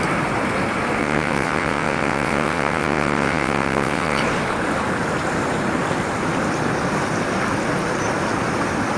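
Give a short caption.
Rushing mountain river running fast over rocks, a steady rush of water. A few small knocks sound over it.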